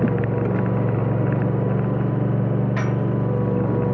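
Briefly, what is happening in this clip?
Husqvarna ride-on lawn mower running steadily under way, engine and cutting deck chopping fallen autumn leaves.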